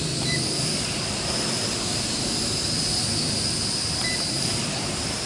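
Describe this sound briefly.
Small L6036 quadcopter's motors and propellers buzzing with a high whine that swells and fades as it flies, over a steady hiss.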